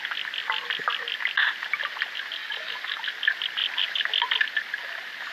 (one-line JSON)
{"title": "Voverynė, Lithuania, lake underwater", "date": "2020-06-22 17:50:00", "description": "underwater sounds in the lake", "latitude": "55.54", "longitude": "25.62", "altitude": "152", "timezone": "Europe/Vilnius"}